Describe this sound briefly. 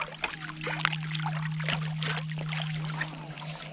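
Water splashing and sloshing in irregular bursts as a hooked fish thrashes at the surface and is scooped into a landing net, over a steady low hum.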